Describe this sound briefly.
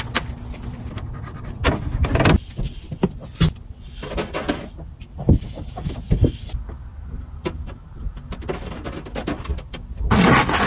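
Scattered small clicks and rustles of handling.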